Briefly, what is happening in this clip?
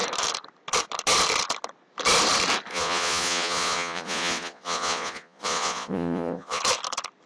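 Bean Boozled jelly beans rattling and scraping in their box as they are picked through by hand, in loud irregular bursts of clatter close to the microphone.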